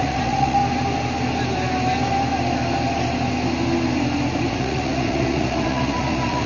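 Diesel engine of a mobile crane running steadily under load, a constant low engine note with a thinner whine above it that wavers slowly in pitch.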